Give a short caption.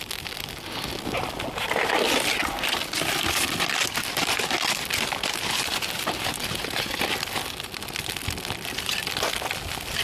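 A newly lit small campfire crackling as dry sticks are handled and fed into it.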